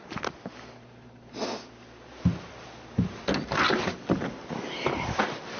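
Footsteps crunching through deep wet snow: a quieter stretch, then a run of uneven crunching steps from about two and a half seconds in.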